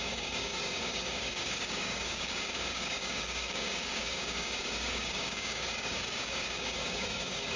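Steady rushing hiss of a laser engraving machine running while it etches markings into a black plastic dial. Near the end a motor hum rises, holds and falls back.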